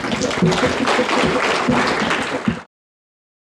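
Conference audience applauding at the end of a talk, a dense patter of many hands clapping that cuts off abruptly a little under three seconds in.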